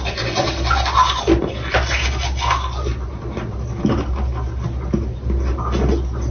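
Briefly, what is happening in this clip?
Teeth being brushed with a toothbrush: faint, irregular scrubbing strokes that keep going.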